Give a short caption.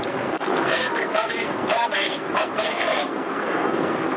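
Steady road and engine noise of a moving car, heard from inside the cabin.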